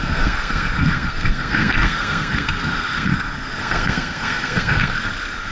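Ice canoe pushed across snow-covered ice: the hull slides over the snow with a steady scraping hiss, under irregular thuds of the crew's boots kicking into the snow.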